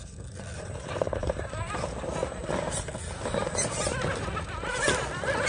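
Redcat RC rock crawler's electric motor and gearbox whining as it climbs over rock, the pitch rising and falling with the throttle, with scattered small clicks and scrapes from the tyres and chassis on the stone. The whine grows louder in the second half.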